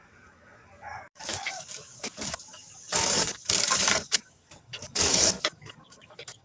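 Manual flatbed knitting machine's carriage pushed back and forth across the needle bed: a run of noisy strokes about half a second long, with sharp clicks between them, starting a little over a second in.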